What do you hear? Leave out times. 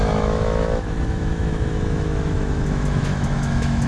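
Inline-four sport motorcycle engine pulling hard under acceleration, with wind noise.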